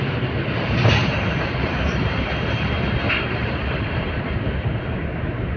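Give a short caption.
LVS-86K articulated tram running along its track, heard through an open window: a steady rumble of wheels on rails.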